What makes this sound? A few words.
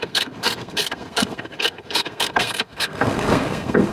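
ratchet wrench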